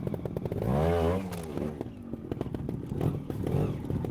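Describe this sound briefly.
GasGas 300 Racing trials bike's two-stroke single-cylinder engine running at low revs with sharp throttle blips, the revs shooting up and falling back several times. Clattering knocks from the bike's chassis and tyres hitting the concrete block come through alongside.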